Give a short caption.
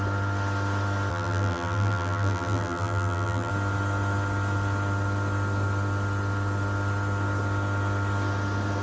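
Outboard motor on a Gheenoe running at a steady throttle underway: a constant low drone with steady overtones and an even hiss over it, unchanging throughout.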